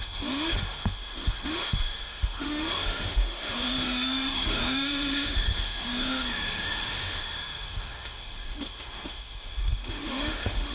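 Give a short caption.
KTM 250 XC TPI single-cylinder two-stroke dirt bike engine revving up and down again and again as the throttle is worked, with frequent knocks and clatter from the bike over rough ground.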